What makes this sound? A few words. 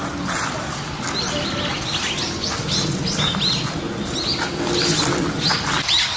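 bird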